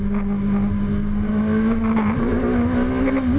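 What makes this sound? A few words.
motorcycle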